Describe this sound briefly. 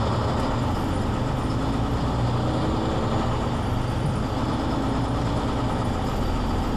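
Mercedes-Benz Citaro C2 city bus running in service.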